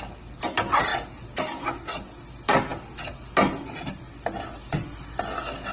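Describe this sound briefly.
A spatula scraping and knocking against a stainless-steel frying pan as diced chicken, onion and vegetables are stir-fried, in irregular clusters of sharp clacks. The food sizzles quietly underneath.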